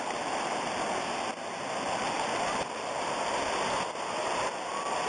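Waterfall and the stream below it pouring over rocks: a loud, steady rush of falling water.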